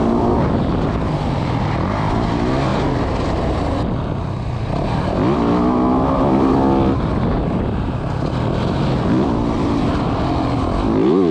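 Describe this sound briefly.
Motocross dirt bike engine being ridden hard, its pitch climbing and dropping over and over with throttle and gear changes.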